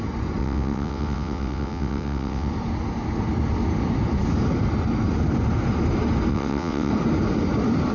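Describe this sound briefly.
Class 47 diesel locomotive hauling a train of coaches towards the platform, its Sulzer V12 engine rumbling steadily and growing louder as it nears.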